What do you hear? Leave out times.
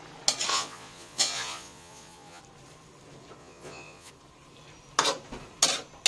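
Metal spatula scraping and knocking against a wok while stirring frying pork pieces. There are two strokes early.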